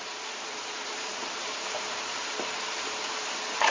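Sliced onions, tomatoes and green chillies sizzling steadily in butter in a wok, with a few faint ticks and one short, louder noise about three and a half seconds in.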